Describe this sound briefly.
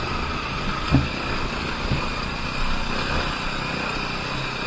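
Honda XR190L's single-cylinder engine running at low speed on a rough dirt track, heard from the rider's own bike.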